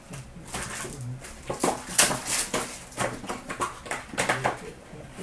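Foil hockey card packs being torn open and handled, with wrappers crinkling and cards shuffled, in a run of short crackling rustles, loudest a little past one and a half seconds in.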